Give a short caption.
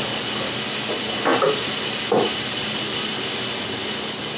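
Food sizzling steadily in a hot frying pan on a stove.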